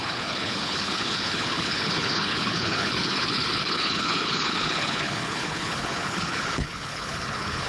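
Miniature steam locomotive hauling a loaded passenger train along the track toward the listener, a steady running noise that swells and then eases. A single sharp click about six and a half seconds in.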